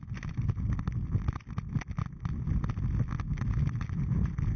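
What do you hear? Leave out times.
Skis running and turning through soft, spraying snow, picked up by a camera mounted on the ski boot. The result is a loud, steady low rumble with many scraping knocks from the skis chattering over the snow.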